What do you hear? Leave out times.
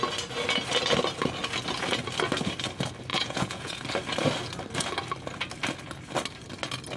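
Lumps of burning charcoal tipped onto an aluminium pot lid, clattering and clinking against the metal.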